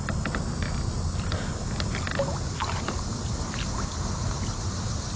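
A kayak on calm water, with a steady low rumble of wind and light water movement around the hull. There is a quick run of small clicks in the first half second and a couple of short chirps around the middle.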